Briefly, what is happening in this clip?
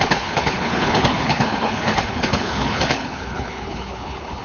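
WDP4D diesel locomotive passing at speed with a passenger train.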